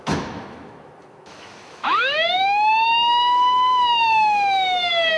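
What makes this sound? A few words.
siren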